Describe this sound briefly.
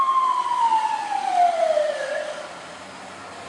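Fire engine siren responding code 3.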